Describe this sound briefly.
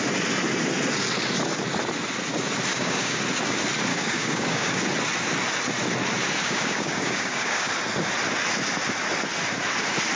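Wind buffeting the microphone over the steady rush and splash of water past a boat moving fast through choppy water.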